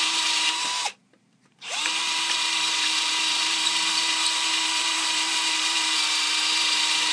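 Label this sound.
cordless drill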